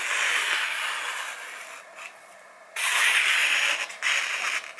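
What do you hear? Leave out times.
Chef's knife slicing through a sheet of glossy printed paper.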